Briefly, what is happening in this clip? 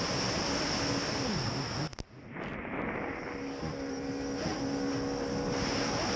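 Racing jet ski engine running at high revs under the rush of water spray and wind, heard from on board. The engine pitch falls and climbs again several times in the later part as the throttle is eased and reopened.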